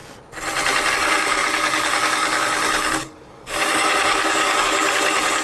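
Negative-rake carbide scraper cutting the inside of spinning basswood on a wood lathe: a loud, fast, rhythmic chattering rattle as the tool nibbles away the wood to free the inner core. It comes in two stretches, with a short break a little past halfway when the tool lifts off.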